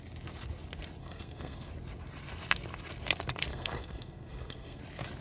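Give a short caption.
A pig rooting with its snout among river pebbles.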